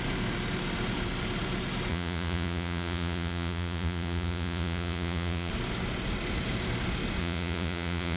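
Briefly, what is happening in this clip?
Case backhoe loader's diesel engine running steadily under hydraulic work as it holds the pole.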